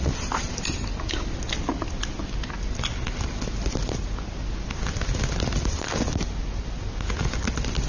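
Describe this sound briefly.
Soft, close-miked ASMR trigger sounds: scattered small clicks and crackles.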